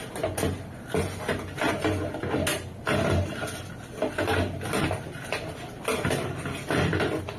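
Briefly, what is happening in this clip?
Irregular clicks, taps and knocks of hands handling the plastic base, driver box and wiring of an LED ceiling light.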